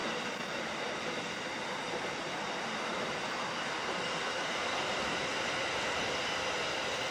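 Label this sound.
freight train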